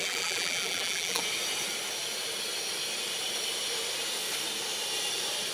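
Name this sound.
insects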